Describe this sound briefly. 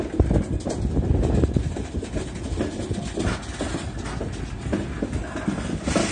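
JNA box wagons of a freight train rolling past on the rails, their wheels clicking and clanking over the rail joints over a steady rumble, growing gradually quieter.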